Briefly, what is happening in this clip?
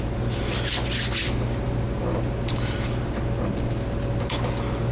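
Hands wiping excess Foam-Tac glue off an EPP foam wing and its plywood brace.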